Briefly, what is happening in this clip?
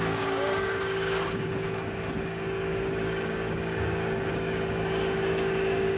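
Tractor-driven wood chipper running steadily: the tractor's engine hum under the noise of Christmas trees being shredded.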